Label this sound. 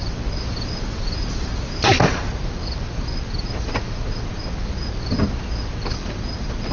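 bow shot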